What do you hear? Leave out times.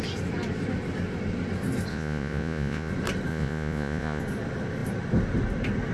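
Electric train running along the track, heard from on board.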